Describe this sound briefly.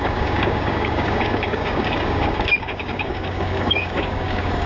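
The diesel engine of a Kirovets K-700A tractor running steadily under load while it pulls a Kuhn Discover XM disc harrow.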